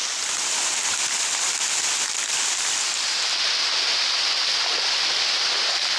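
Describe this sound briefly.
Steady rain falling on flooded woods, with frequent sharp taps of raindrops striking the plastic bag wrapped around the camera.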